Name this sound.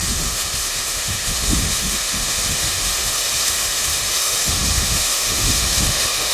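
hand flare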